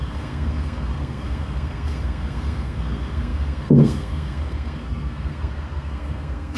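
A 100-pound kettlebell set down on a concrete floor about halfway through: one loud, dull thud. A steady low rumble runs underneath.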